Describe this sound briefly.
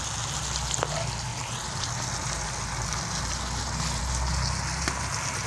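Whole chicken sizzling steadily in a wok, the last of its Sprite sauce cooking down to a glaze. A low steady rumble runs underneath.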